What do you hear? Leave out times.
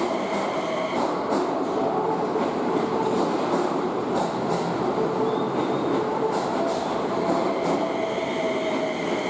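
A Keio 5000-series electric train running past along an underground station platform, its wheels and motors giving a loud, steady rumble.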